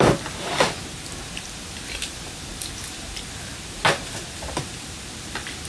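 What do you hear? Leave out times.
A few irregular light knocks and clicks.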